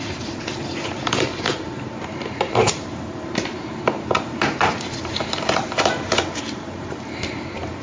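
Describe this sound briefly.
A small screwdriver and gloved hands working the screws of a laptop's plastic bottom cover: irregular sharp clicks and ticks that come in clusters, with short pauses between them.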